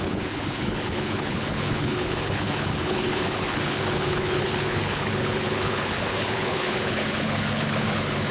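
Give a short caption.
1990 Bimini 29 sportfisherman running under way: a steady engine drone under the rush of water along the hull, with wind buffeting the microphone.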